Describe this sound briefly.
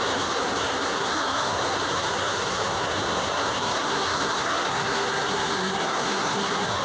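Steady rain pouring down on tree leaves, an even, dense hiss.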